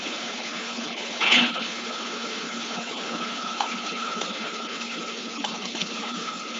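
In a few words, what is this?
room noise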